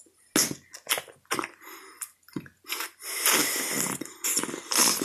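Mouth sounds of eating a green apple jelly fruit candy, its plastic shell squeezed at the lips: a few short sharp clicks about half a second in, then longer stretches of chewing and breathing.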